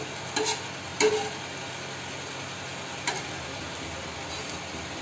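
Flat iron kothu parotta blade striking an iron dosa griddle, chopping parotta: four sharp metallic clacks with a short ring, three in the first second and a half and one about three seconds in, over a steady low frying hiss.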